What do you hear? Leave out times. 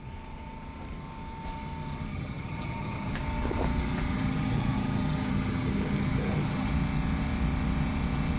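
Mammoth HVAC unit running, a steady hum with rushing air from its blower and compressor, the compressor still on though it should have shut off.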